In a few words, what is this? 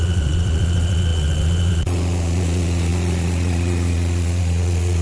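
airboat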